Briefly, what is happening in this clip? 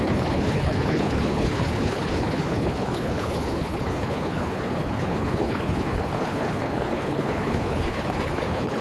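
Ocean surf breaking and washing up the sand right at the microphone, a steady rushing that swells and eases gently.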